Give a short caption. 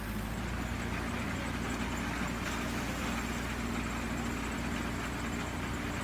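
Engine of a truck-mounted pump-pulling rig running steadily while a pump is pulled from an irrigation well.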